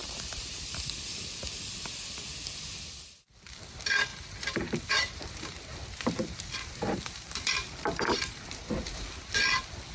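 A steady faint hiss, then from about three seconds in, fried rice sizzling in a cast-iron skillet on a camp stove as metal tongs stir and scrape it in irregular strokes, roughly one a second.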